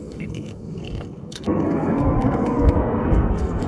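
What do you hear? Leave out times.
Small scattered clicks and rattles as a just-caught white bass and its lure are handled.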